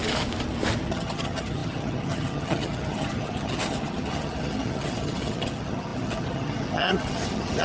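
Wheel chocks being pulled out from under a semi-trailer's tandem wheels on gravel: a few faint knocks and scrapes over a steady background rumble. A man's voice comes in briefly near the end.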